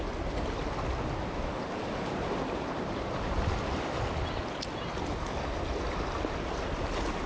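Sea waves washing against shore rocks, with wind buffeting the microphone. A single sharp click about four and a half seconds in.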